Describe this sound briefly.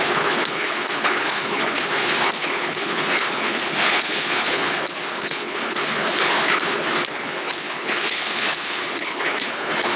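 Flat-surface sticker labeling machine running.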